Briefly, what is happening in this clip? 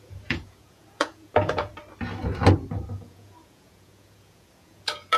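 A plate being moved and set down on a stone countertop.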